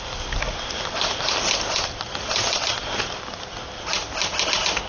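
Airsoft electric rifle, a Tokyo Marui Next Gen SCAR-L, firing quick single shots, each a sharp clack, in three strings: four, then three, then five.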